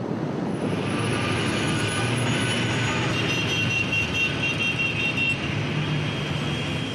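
A passing vehicle: a steady rushing engine noise that swells towards the middle, with a thin high whine at its loudest, then eases off slightly.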